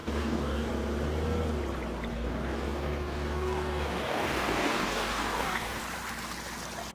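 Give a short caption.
A run of separate engine and water sounds cut together. A vehicle engine runs steadily with low droning tones.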